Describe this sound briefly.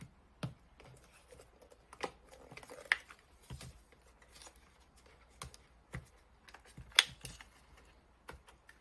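Plastic and rubber housing parts of a handheld scan tool being handled and pressed together by hand.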